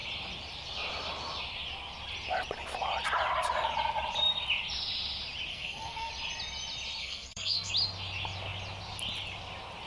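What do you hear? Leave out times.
Wild turkey gobbling.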